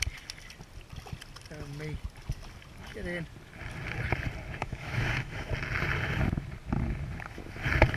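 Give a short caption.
Hooked trout being played to the bank, splashing at the surface in irregular bursts, with wind rumbling on the microphone.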